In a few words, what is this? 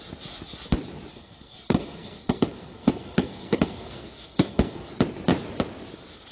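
fireworks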